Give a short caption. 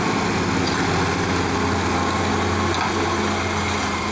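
Claas Ares 836 RZ tractor engine working under load as it pulls a power harrow and seed drill across the field.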